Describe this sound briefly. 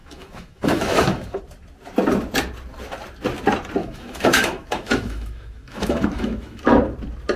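Irregular wooden knocks, creaks and scrapes of uneven loudness.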